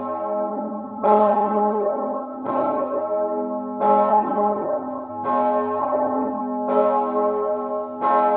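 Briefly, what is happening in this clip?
The 4,820 kg Mauritius bell, cast by Perner of Passau in 2003, swinging alone and tolling on A-flat.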